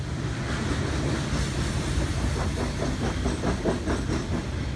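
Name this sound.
freight train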